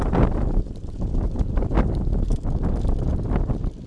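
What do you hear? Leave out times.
A mountain bike descending a rough grassy dirt trail: the frame and camera mount rattle and knock irregularly over bumps, with the tyres rumbling on the ground.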